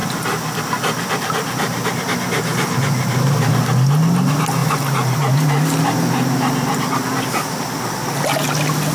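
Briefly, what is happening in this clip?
Bernese Mountain Dog panting while wading in shallow water.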